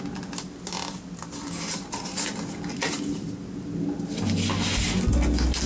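A sheet of paper rustling and crackling in irregular bursts as it is folded and creased by hand.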